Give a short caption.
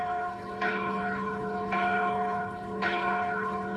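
Full peal of three swinging church bells, tuned C sharp, F sharp and A sharp and hung and rung in the typical Hungarian way. Their strikes come in a steady, overlapping run, and each stroke rings on into the next.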